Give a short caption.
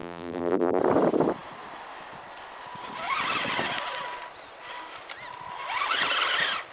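Axial SCX10 Deadbolt RC crawler working over dry pine needles, dirt and small stones.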